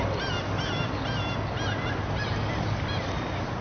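A bird calling in a quick series of short, pitched calls that stop about three seconds in, over a steady outdoor background rumble.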